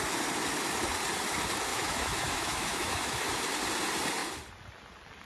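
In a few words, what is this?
water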